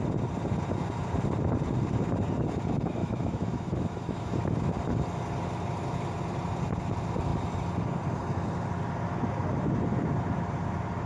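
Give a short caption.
Diesel locomotive of a stopped passenger train idling steadily: a constant low hum with a thin steady whine over it.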